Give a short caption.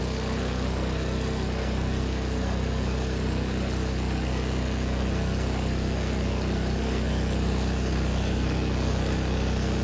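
Huayee HY14C mini excavator's engine running steadily with the throttle raised.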